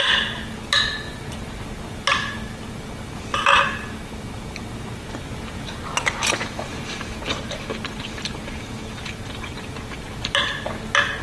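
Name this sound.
spoon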